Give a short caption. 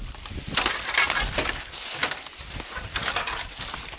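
Rubbish being rummaged through by gloved hands: plastic bags and packaging rustling and crinkling, with a continuous clatter of cardboard, wood scraps and plastic pieces knocking together as they are shifted.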